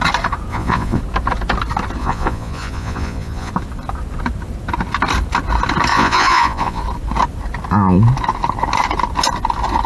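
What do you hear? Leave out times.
A rigid clear plastic blister insert and a small cardboard box are being handled, making scattered clicks, crinkles and scrapes.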